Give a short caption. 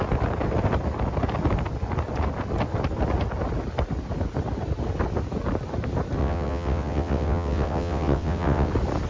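Heavy wind buffeting the microphone aboard a small open speedboat running at speed, with the boat's motor and rushing water beneath it.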